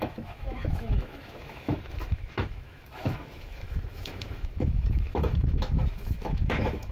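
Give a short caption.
People talking in a language the recogniser did not pick up, with scattered sharp clicks and knocks and repeated low rumbles underneath.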